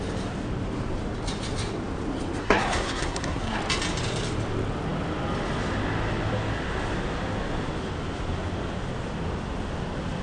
Tokyo, Taito district - sounds of the streets on the way to hotel
sounds of the streets in the evening. restaurants, water drops, phone conversations, push carts...